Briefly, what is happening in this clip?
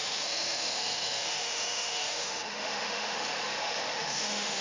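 Curved truck brake lining being ground or sanded on a machine, a steady rasping for most of the time.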